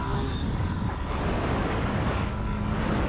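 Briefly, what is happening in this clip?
Motorcycle engine running steadily as the bike rides along, with road and wind noise rushing over a helmet-mounted microphone.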